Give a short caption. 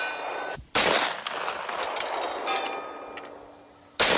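10mm Auto gunshots from a pistol and a CMMG Banshee carbine.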